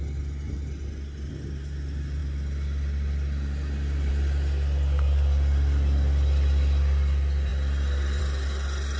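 Caterpillar 950 wheel loader's diesel engine idling steadily. It grows louder around the middle and eases off slightly near the end.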